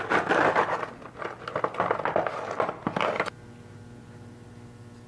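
Paper and cardboard packaging being rustled and handled, with crinkles and sharp clicks. It cuts off suddenly about two-thirds of the way in, leaving a faint steady hum.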